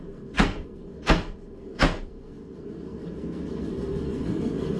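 Four sharp knocks on a bathroom vanity cabinet being worked loose, about two-thirds of a second apart, over a steady low hum.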